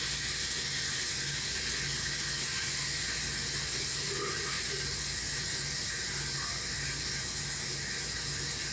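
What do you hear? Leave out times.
Bacon-wrapped chicken sizzling in a waffle iron: a steady hiss of spitting grease that slowly fades.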